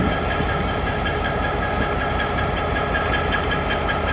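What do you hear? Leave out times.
GM G22 diesel-electric locomotive's EMD 12-645 two-stroke V12 idling steadily, with an even, rapid ticking beat over a low hum.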